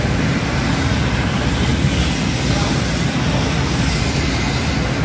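Steady background noise: an even rumble and hiss at a constant level, with no distinct event standing out.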